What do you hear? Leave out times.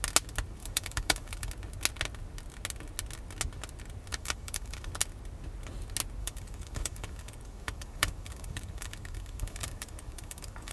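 Wood fire crackling in a stone hearth: a dense, irregular run of sharp pops over a low steady rumble, with a few louder knocks as split firewood is laid on.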